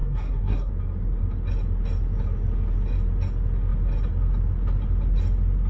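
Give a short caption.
Car driving slowly, heard from inside.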